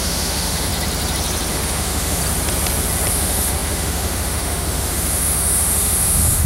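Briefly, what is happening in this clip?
Insects chirring at a high pitch in long stretches that stop and start again, over a steady low rumble.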